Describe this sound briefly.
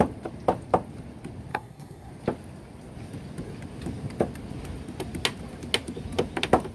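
Kitchen knife chopping raw tuna on a plastic cutting board: sharp, irregular knocks.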